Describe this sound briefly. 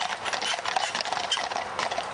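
Hooves of a four-horse team clip-clopping on a tarmac road as they draw a carriage past.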